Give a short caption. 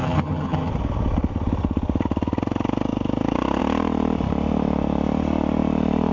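Yamaha WR450F's 450 cc single-cylinder four-stroke engine under way.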